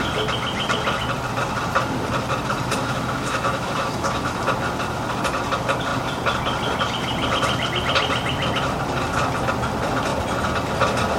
Soundscapes > Nature
Sound of Northern Cardinal calling during rain in Sarasota, Florida. Zoom H4nPro